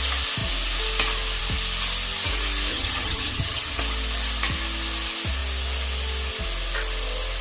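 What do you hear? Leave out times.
Minced mutton and sliced onions sizzling as they fry in oil in an aluminium pressure cooker pan, with a metal spoon scraping and clicking against the pan as it is stirred.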